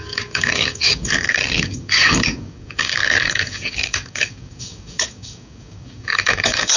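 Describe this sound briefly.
A wet, square slate pencil being scraped and cut with a blade, making quick gritty crunching scrapes. They come in three spells.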